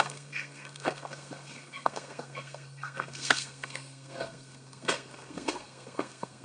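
Footsteps crunching over loose broken brick rubble, with irregular clinks and knocks of bricks shifting underfoot, over a steady low hum.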